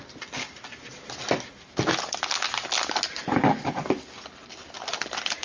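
Crinkling of a shiny plastic blind bag handled and torn open to get at the figure inside, sparse crackles at first, then busier crinkling from about two seconds in.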